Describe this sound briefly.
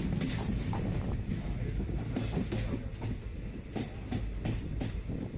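Train running at speed, heard from its open doorway: a heavy rumble with the wheels clattering over rail joints and points.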